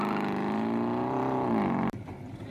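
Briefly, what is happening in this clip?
Classic American car accelerating hard from a standstill: the engine note climbs steadily.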